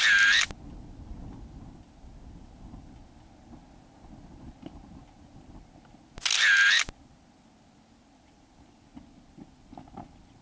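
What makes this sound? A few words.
camera shutter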